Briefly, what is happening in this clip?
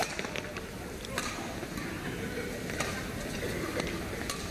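Badminton singles rally.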